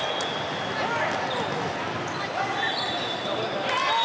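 Volleyball rally in a large, echoing hall: sharp hits of the ball off hands and arms, starting with a jump serve, with players shouting. A dense din of other games and brief thin high tones sit underneath.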